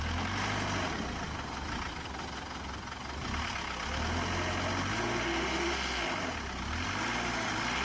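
A modified off-road 4x4's engine idling and being revved, its pitch stepping up and down several times.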